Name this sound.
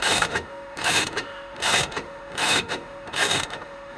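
gear puller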